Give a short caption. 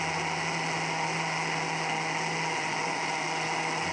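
Mixer grinder motor running with its small jar full of eggs and oil, emulsifying them into mayonnaise.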